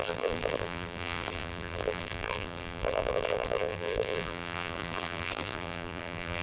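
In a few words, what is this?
metal pot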